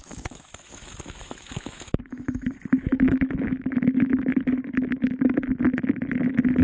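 Pool water splashing and dripping around a camera at the water surface. About one and a half seconds in, the sound turns muffled, as if the microphone has gone under water, with a steady low hum under a patter of sharp clicks.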